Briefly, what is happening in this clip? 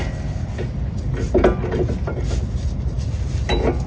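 A new brake pad being worked into the spring clips of a Ford Transit's rear caliper bracket: scattered metal clicks, taps and short scrapes as the pad is pushed against the clip springs and seated.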